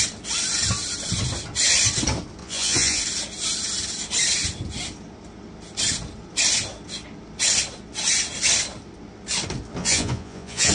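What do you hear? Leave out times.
Electric motor and gear train of an FMS FCX10-based RC rock crawler whirring in short, irregular throttle bursts with brief pauses between.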